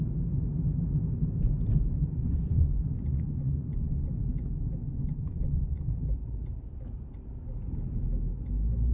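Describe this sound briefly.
Steady low rumble of a car driving along wet city streets.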